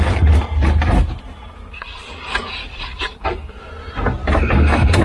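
A plastic autopilot unit being handled and held against a fibreglass panel, giving scattered knocks, taps and rubbing, with a few low thuds.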